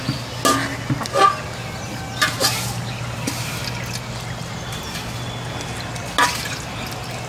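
Handling an aluminium pot and metal plate while making flour bait: a few sharp clinks and knocks, the loudest near the end, with small splashes of water tipped from the pot onto the flour. A steady low hum runs underneath.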